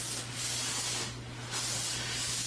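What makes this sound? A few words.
exercise sliders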